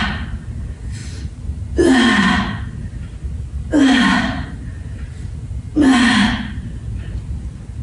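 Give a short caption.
Heavy, sighing exhales from a person pressing dumbbells while lying on the floor.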